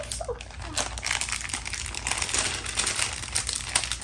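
Foil snack bag crinkling as it is handled and pulled at, a steady run of small crackles.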